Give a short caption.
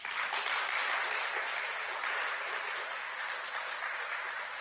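An audience applauding.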